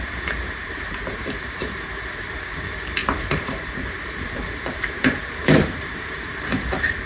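Scattered small plastic clicks and taps of LEGO pieces being handled and pressed together, the loudest a sharp click a little past halfway, over a faint steady hiss.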